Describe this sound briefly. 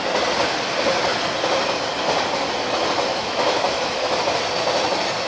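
Coal train passing close by.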